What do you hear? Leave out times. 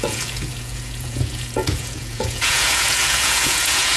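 Pork and onion sizzling in a frying pan, with scattered taps and scrapes of a silicone spatula as it is stirred.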